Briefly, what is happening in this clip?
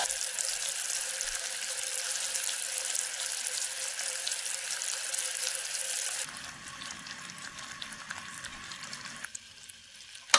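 Sugar syrup in a stainless steel saucepan boiling and sizzling as it turns to caramel.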